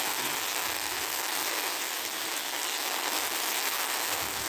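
Heavy rain pouring steadily, a constant hiss of rain hitting the wet road.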